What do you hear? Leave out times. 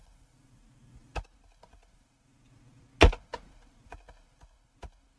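Slow, scattered keystrokes on a computer keyboard.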